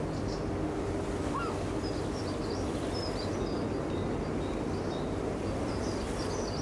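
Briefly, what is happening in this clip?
Outdoor estuary ambience: a steady low mechanical drone holding several even tones, over a haze of wind and water noise.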